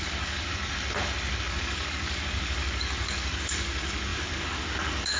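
Boneless chicken and shallots frying in a nonstick pan, a steady sizzle over a low hum. A metal spoon gives a few light clicks as salt is added, the loudest near the end.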